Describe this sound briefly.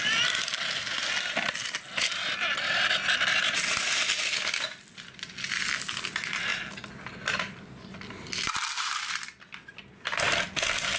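Small stones scraping and rattling as a plastic toy wheel loader's bucket scoops them off concrete and tips them into a plastic toy dump truck bed, in spells broken by short pauses.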